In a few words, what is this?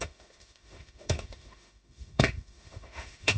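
knocking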